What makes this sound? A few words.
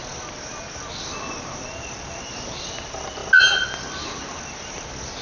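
bellbird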